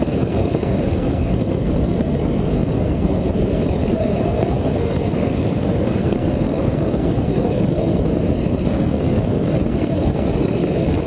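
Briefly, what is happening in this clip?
Porsche 911 GT3 flat-six engine running hard at track speed, heard from the onboard camera mixed with heavy wind and road noise. Its pitch climbs in short sweeps several times as it pulls through the gears.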